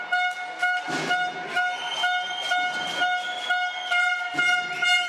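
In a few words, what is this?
crowd horns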